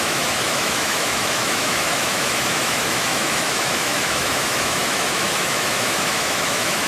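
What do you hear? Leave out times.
Waterfall cascading down a steep rock face: a steady, unbroken rush of falling water.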